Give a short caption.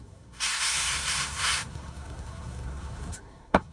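Airbrush spraying blue paint in separate hissing bursts.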